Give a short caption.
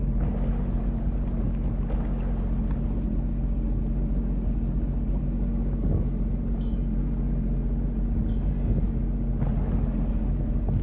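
Jet ski engine running steadily at one unchanging pitch, over a broad noisy hiss.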